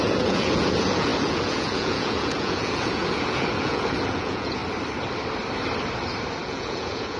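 Autorack cars of a Canadian Pacific freight train rolling over a steel truss bridge. The wheels on the rails make a steady noise that fades as the end of the train moves away.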